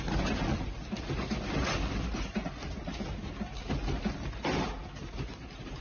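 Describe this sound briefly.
A room shaking in a powerful earthquake: a continuous low rumble with constant rattling of the building and its contents. A few sharper knocks cut through it.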